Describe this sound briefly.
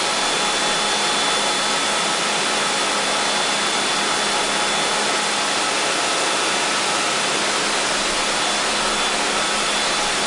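Steady hiss and hum of a car assembly hall's ventilation and machinery, with a few faint constant whining tones and no distinct knocks or clanks.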